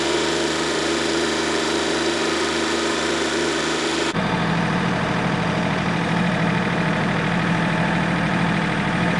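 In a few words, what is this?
tractor engine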